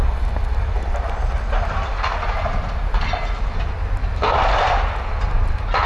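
Hitachi 210 excavator working: a steady low engine rumble with about six short bursts of scraping and clatter, the loudest about four and a half seconds in.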